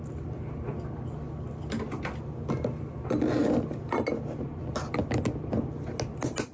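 Snap-lock plastic lid of a glass food container being handled and pressed shut, a run of sharp clicks and clatters starting about one and a half seconds in as the latches snap down. A steady low hum runs underneath.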